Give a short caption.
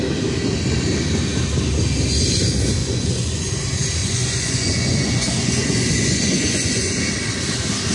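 Freight cars of a CSX manifest train rolling past: a steady, heavy rumble of steel wheels on rail, with a high wheel squeal coming and going.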